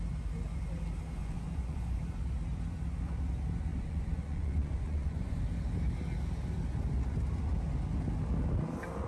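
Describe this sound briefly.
Road traffic noise: a steady low rumble of passing cars, with faint, indistinct voices now and then.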